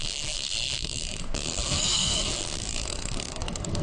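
Fishing reel drag buzzing as a hooked fish runs and pulls line off the reel, with a short break about one and a half seconds in; near the end the buzz slows into a quick row of separate clicks.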